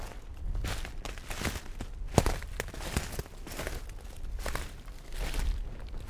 Rijeka, Croatia, Drenova Forest - Just Walking